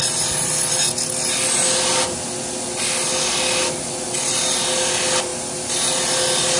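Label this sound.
hand sanding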